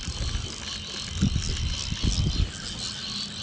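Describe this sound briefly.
Shimano Stradic Ci4+ spinning reel being wound against a hooked fish on a bent rod, giving a fast, fine, even ticking, with dull low knocks now and then.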